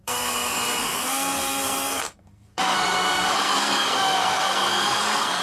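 Corded electric drill boring holes in a board: two runs of steady motor whine with a short break between, the second slowing down with falling pitch near the end.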